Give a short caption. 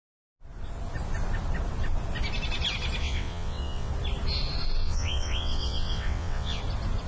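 Birds chirping over a quiet room background.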